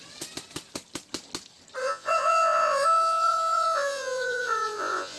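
A rooster crowing: one loud cock-a-doodle-doo starting about one and a half seconds in, with a long held note that falls away at the end. Before it, a quick run of about seven sharp clicks.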